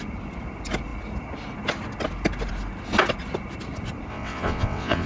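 Thin wooden boards handled and pressed together by hand: scattered light taps and clicks of wood on wood, with one sharp knock a little past halfway.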